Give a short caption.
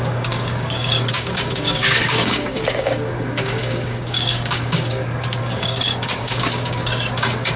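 Quarters clinking and sliding in a coin pusher machine: scattered sharp metallic clicks over a steady low hum.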